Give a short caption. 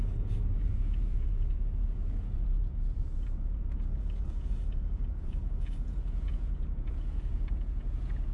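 Car driving in city traffic: a steady low engine and road rumble, with faint scattered street sounds over it.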